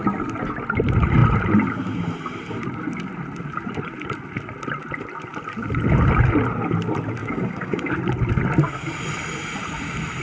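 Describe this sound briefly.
Scuba breathing heard underwater.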